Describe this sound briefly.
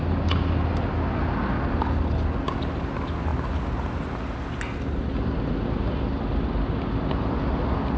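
Outdoor court ambience.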